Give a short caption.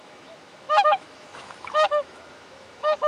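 Whooper swans calling.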